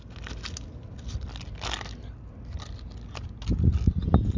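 A rock and a plastic makeup stick handled on a gritty concrete sidewalk: scattered clicks and a scraping crunch, then a run of knocks and thuds near the end as the rock is shifted on the concrete.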